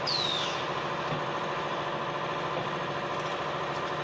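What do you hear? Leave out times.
Terrazzo tile machine running: a steady hum from the mixer and press motors.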